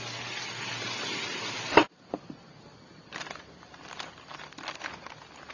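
Water pouring from a bucket for about two seconds, cut off suddenly by a sharp click. After that comes the scattered crinkling of a plastic snack packet being handled and opened.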